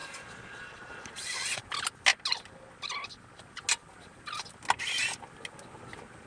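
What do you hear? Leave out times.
Cordless drill driving screws in short runs.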